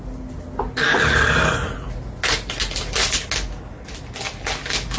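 A rustle lasting about a second, then a run of light clicks and taps from objects being handled.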